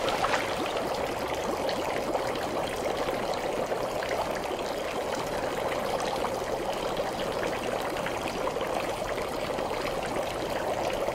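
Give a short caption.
Running water, a steady gentle pour and trickle that keeps up without a break.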